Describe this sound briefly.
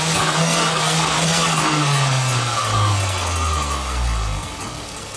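Turbocharged car engine.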